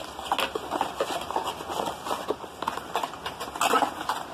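Hands handling a small cardboard box: scattered light rustles and clicks, with a louder cluster of clicks about four seconds in.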